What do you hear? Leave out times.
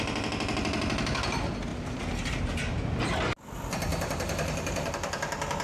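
JCB backhoe loaders' diesel engines running hard with a fast, steady rattle as their arms tear into a brick-and-concrete house.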